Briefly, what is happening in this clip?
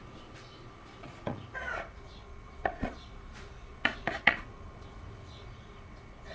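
A kitchen knife knocking against a floured wooden board as it cuts dough.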